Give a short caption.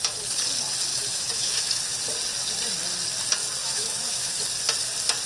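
Tteokgalbi, Korean minced short-rib patties, sizzling steadily as they cook, with a scattering of sharp clicks and taps.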